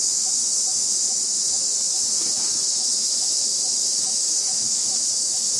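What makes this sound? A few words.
insects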